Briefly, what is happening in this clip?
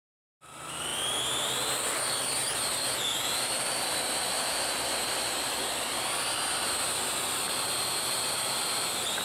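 Parrot AR.Drone 2.0 quadcopter's four electric motors and propellers whining steadily as it hovers, the pitch wavering up and down as the motors adjust speed.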